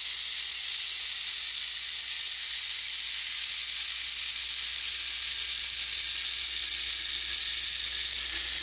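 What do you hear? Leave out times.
Copper-coated steel BBs pouring from a plastic bottle into a 3D-printed plastic weight shell: a dense, continuous rattling hiss of thousands of pellets.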